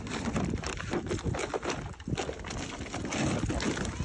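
Irregular rustling and knocking of fabric bags being handled and moved close to the microphone.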